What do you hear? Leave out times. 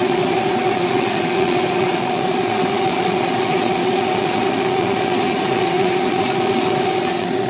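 Diamond wire saw running steadily as its wire cuts through reinforced concrete.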